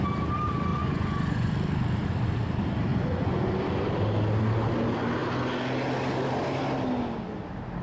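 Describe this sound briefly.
Heavy road traffic passing close: a box truck and a large intercity coach bus driving by, with diesel engine drone and tyre noise.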